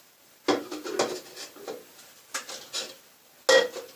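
Kitchen containers and utensils being handled and set down on a counter: a series of short knocks and clatters, the loudest a knock with a brief ring about three and a half seconds in, as a tall jug is put down on the table.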